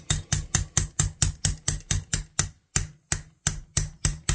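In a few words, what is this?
hammer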